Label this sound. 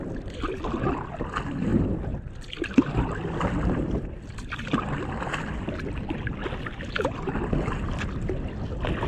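water splashing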